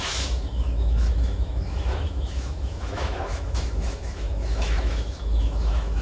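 A paintbrush loaded with oil paint drawn across a stretched canvas: short, soft swishing strokes about once a second, the strongest just after the start, over a low steady hum.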